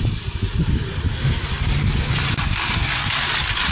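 Battery-powered Tomy plastic toy train running on its plastic track: a quick, uneven clatter of small knocks with a motor whirr, growing louder from about halfway through.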